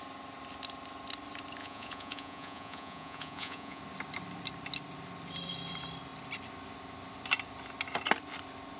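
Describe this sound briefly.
Toothbrush bristles scrubbing a chainsaw's plastic and metal housing in soapy water: quick scratchy rubbing with small clicks and knocks of parts against the tub.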